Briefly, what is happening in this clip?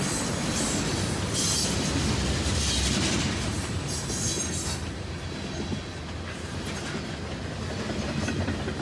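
Long freight train of mixed cars (double-stacked containers, boxcars and tank cars) rolling past close by: a steady rumble and clickety-clack of wheels over the rail joints.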